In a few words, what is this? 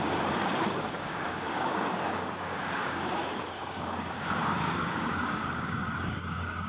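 train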